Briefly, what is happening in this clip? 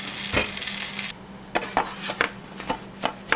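Kitchen work sounds: scattered clatter and clinks of metal pans and utensils over a steady low hum.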